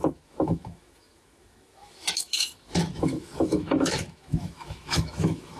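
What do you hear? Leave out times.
Hands working the rubber door gasket loose from the front panel of a Whirlpool front-loading washing machine.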